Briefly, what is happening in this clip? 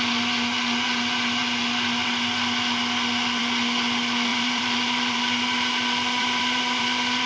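Electric countertop blender with a glass jar blending yogurt, gram flour and water.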